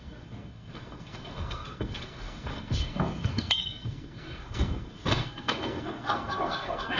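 Scattered knocks, footfalls and a brief clink of a stage prop as a performer moves about a set and handles things, growing busier in the second half.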